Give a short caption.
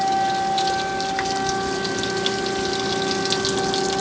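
DoAll horizontal band saw running, a steady hum of several held tones over a crackling hiss.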